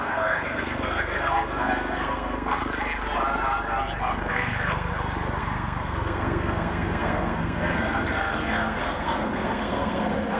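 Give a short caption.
Boeing AH-64D Apache attack helicopter flying a display, the rotor and twin turboshaft engines running loud and steady.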